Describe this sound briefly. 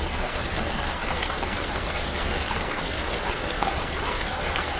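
Field recording of a little stream.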